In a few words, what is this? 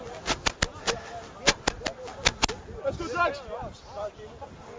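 microphone noise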